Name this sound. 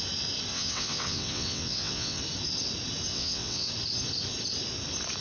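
insects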